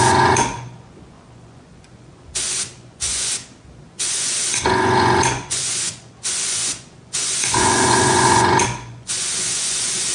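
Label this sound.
airbrush compressor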